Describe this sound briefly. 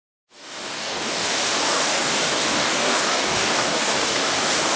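Floodwater of the overflowing Whetstone Brook rushing, a steady even noise.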